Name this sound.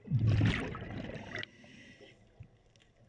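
scuba regulator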